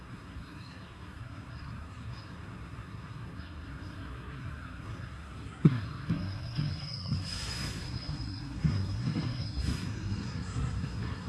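A Class 66 diesel locomotive's two-stroke V12 engine running as it draws a train of ballast hopper wagons slowly in, growing louder as it nears. From about halfway in, the wheels knock over rail joints and a thin high squeal comes from the wheels.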